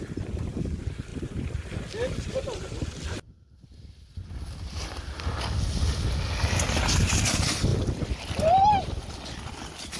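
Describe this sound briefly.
Mountain bikes rolling over a dry, leaf-covered dirt trail, tyres crunching through fallen leaves, with wind buffeting the microphone.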